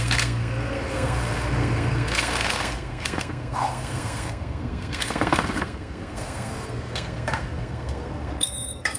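Cordless drill running a thread-cleaning bit in the head-bolt holes of an engine block, with repeated short hisses of aerosol brake cleaner sprayed into the holes. The threads are being cleared of dirt and rust so the head bolts will torque correctly.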